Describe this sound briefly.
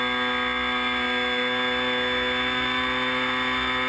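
Electric motor of a radio-controlled F-15 model jet whining steadily in flight, recorded from the onboard camera with wind rush underneath.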